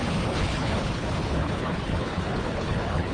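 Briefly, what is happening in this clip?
Steady rush of the creek tumbling over rocky cascades below Apikuni Falls, an unbroken wash of white water.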